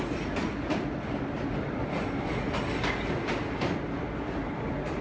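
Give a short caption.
Vintage New York City subway train running on the tracks: a continuous rumble, with the wheels clicking over rail joints again and again.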